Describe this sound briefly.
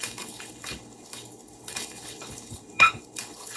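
A spoon clicking and scraping against a glass mixing bowl while a thick chicken and vegetable mixture is stirred.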